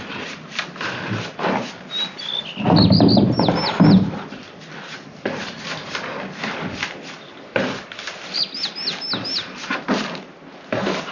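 A small songbird calls twice, each time a quick run of about five high, falling chirps. Around it come frequent light clicks and knocks, louder about two and a half to three and a half seconds in.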